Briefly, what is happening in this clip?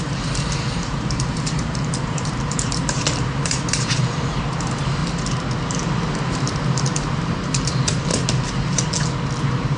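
Steady low background hum.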